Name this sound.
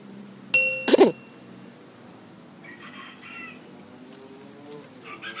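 metal wire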